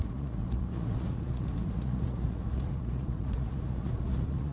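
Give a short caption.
Steady low rumble of wind buffeting the microphone, mixed with the hiss of tyres rolling on tarmac as the camera moves along the road.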